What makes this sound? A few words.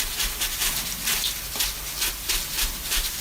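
tissue dabbing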